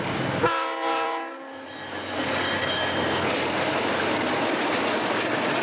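Diesel freight locomotive horn sounds one short blast, about a second long. Then the train runs close past, with engines running and freight cars rolling steadily over the rails.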